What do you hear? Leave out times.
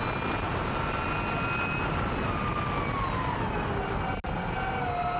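Ducati V21L electric race motorcycle's motor whine heard onboard, rising steadily in pitch as it accelerates down a straight, over wind rush.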